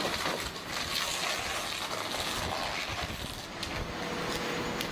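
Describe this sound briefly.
Caterpillar excavator's diesel engine running under load while its demolition shears crush and tear the wooden, fibreglass-sheathed hull of a boat, with crunching, cracking and splintering throughout.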